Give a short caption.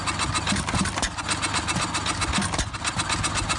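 1925 Cooper single-cylinder stationary engine running.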